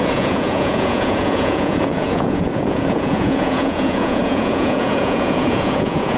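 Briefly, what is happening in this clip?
Freight train cars rolling past, a steady, unbroken noise of steel wheels running on the rails.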